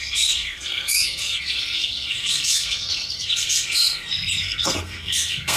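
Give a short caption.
Small songbirds chirping over and over with short, sharp high calls.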